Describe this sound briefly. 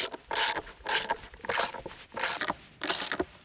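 Hand ratchet wrench and socket driving a large hex-head wood screw through a washer into a wooden bench plank.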